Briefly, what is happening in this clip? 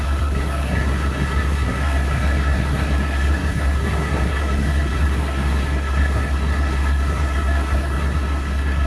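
Steady drone of a small aircraft in flight, heard from inside the cabin. A strong, constant deep hum runs under several steady high whining tones.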